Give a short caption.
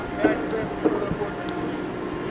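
Distant calls and shouts of players on a football pitch, with a few sharp knocks of the ball being kicked, over a steady low background rumble.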